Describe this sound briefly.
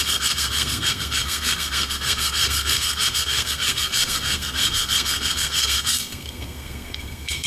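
Cane clarinet reed sanded back and forth on 120-grit sandpaper over a glass plate.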